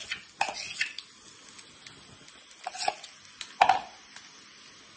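Mashed boiled potato being scraped out of a plastic bowl into a frying pan: a handful of sharp knocks and taps of the utensil and bowl against the pan, the loudest a little under four seconds in.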